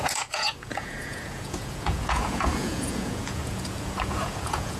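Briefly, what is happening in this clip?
Small hard-plastic clicks and taps, irregular and continual, as a Playmobil child seat is pushed and fitted into a toy car's seat. There are a couple of dull thumps.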